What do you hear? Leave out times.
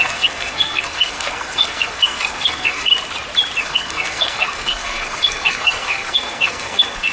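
Small birds chirping in a rapid, continuous chatter over a steady wash of flowing water.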